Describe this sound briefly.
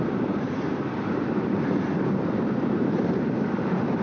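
Steady rush of wind over the bike-mounted camera's microphone, mixed with the tyres' hum on asphalt, from a road bike ridden at about 45 km/h.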